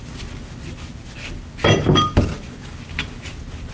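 Cloth rubbing over a steel torque limiter plate, with a few metallic clinks about halfway through as the steel parts knock together and ring briefly.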